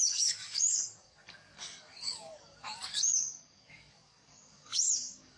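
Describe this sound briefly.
Baby macaque squealing in distress.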